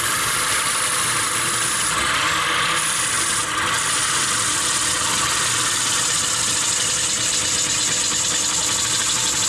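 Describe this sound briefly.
Wooden disc spinning on a belt-driven wood lathe while a hand-held chisel cuts into it: a steady scraping of the tool on the wood over the running machine.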